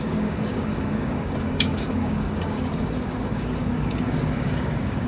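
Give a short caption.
Outdoor town background: a steady low hum with a few short, sharp clicks scattered through.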